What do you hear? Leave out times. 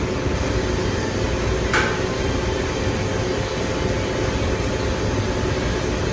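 Running thermoforming machine.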